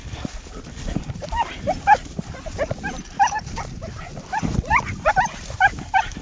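Hunting hounds yelping in quick, short, high yelps, several a second, starting about a second in. Low thumps sit underneath.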